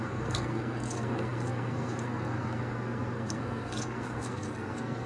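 A man chewing a mouthful of hamburger, with a few faint wet mouth clicks, over a steady low hum.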